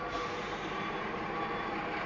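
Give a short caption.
Steady city traffic and road noise from a car driving in slow traffic.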